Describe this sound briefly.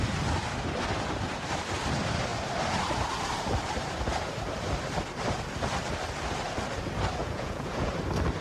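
Strong wind rushing and buffeting the microphone: a continuous rushing hiss over a low rumble, with no pitched sound in it.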